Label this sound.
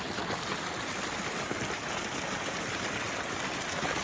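pump outlet water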